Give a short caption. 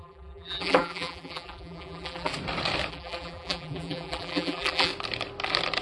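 Plastic cereal bag crinkling and rustling as it is handled and pulled open, a dense run of crackles.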